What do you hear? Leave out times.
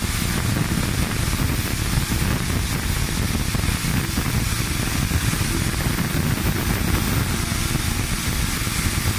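UDM-2216 three-axis CNC machining center milling a steel mold, with steady spindle and cutting noise.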